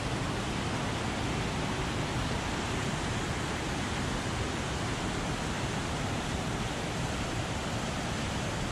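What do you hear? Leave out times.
Loud, steady rush of a waterfall and the white water of a stream in spate tumbling over rocks close by.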